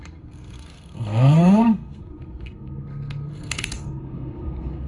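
A short rising-then-falling voice sound, like a hummed engine noise, a little over a second in, then a faint whir and a quick run of about four small clicks from a toy pull-back car being wound back by hand on a mat.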